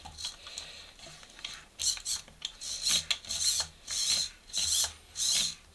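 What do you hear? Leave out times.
Hands handling and fitting together 3D-printed plastic robot-arm parts and small servos: rubbing and scraping with many sharp clicks.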